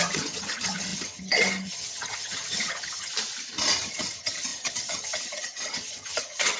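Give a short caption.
Stainless steel utensils clinking and clanking against each other as they are washed and rinsed by hand in a tub of water, with some sloshing water.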